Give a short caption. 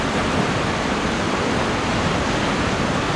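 Steady rush of white water pouring over a low river dam into rapids.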